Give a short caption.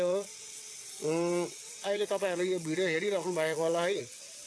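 Steady hiss of water jetting out of a cut black plastic water pipe, with a person's voice in phrases of fairly level, held pitch over it; the voice is the loudest sound.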